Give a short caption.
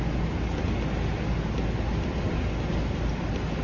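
Volvo 7000A articulated city bus under way on a wet road, heard from the driver's cab: a steady low running rumble with tyre and road noise.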